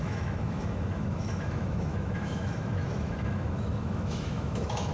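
Steady low mechanical rumble, with a short sharp clank about five seconds in.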